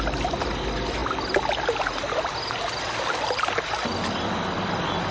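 Water splashing and sloshing as a person wades through it carrying someone, with scattered splashes in the first half. About three and a half seconds in, a low steady hum comes in.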